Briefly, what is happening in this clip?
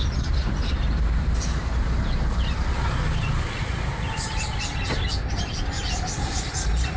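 Street traffic.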